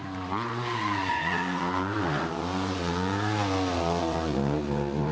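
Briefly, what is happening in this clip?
Stunt motorcycle engine revving up and down over and over as the rider works the throttle through tricks.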